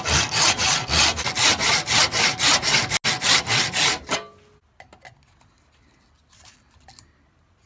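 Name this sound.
hand saw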